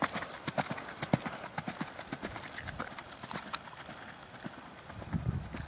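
Horse cantering on a sand arena, its hooves beating in a quick rhythm of dull thuds and clicks, with a low rumble near the end.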